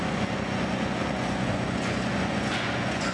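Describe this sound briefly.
Hitachi Zaxis 210 excavator's diesel engine running steadily under load while its demolition attachment tears into a building.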